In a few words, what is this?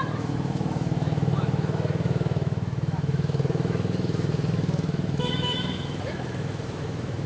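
vehicle engine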